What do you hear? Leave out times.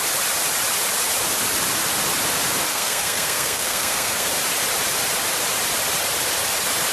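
Steam blowing off from a gasification boiler through a handheld half-inch valve and pipe at about 120 psi: a loud, steady hiss. The boiler holds its pressure while venting.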